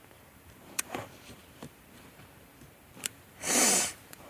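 Dolls and their clothes being handled close to the microphone: a few faint clicks and taps, then one short rush of noise lasting about half a second, a little over three seconds in.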